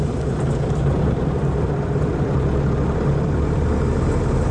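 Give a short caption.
Ikarus EAG E95 coach's Scania diesel engine running, heard from inside the passenger cabin: a steady low hum.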